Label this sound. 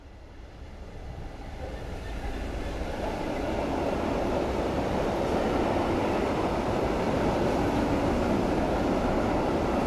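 freight train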